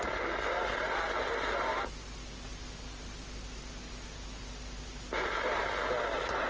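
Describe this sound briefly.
FM CB radio receiver on its aerial playing hissy, static-laden received signals with faint voices through its speaker.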